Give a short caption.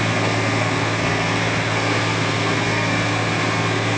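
Hydraulic vibratory pile hammer clamped to a steel pile column, running with a steady mechanical drone.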